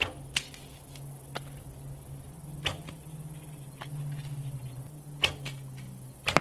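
An arrow shot from a bow near the end, a single sharp snap of the string, after a few scattered clicks, with a faint steady low hum underneath.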